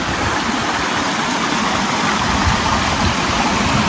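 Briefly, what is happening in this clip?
River water rushing steadily over rocks, an even hiss of flowing water.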